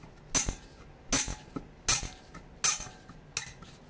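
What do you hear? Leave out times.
Metal clinking and knocking of hand tools on metal parts.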